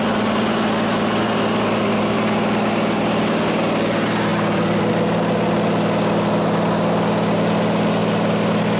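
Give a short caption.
Floatplane's piston engine and propeller running steadily, heard from aboard as the plane moves across the water.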